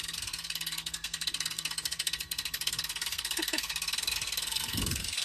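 Hand-cranked boat trailer winch ratcheting in rapid, even clicks as the boat is winched up onto the trailer, over a low steady hum, with a low thump about five seconds in.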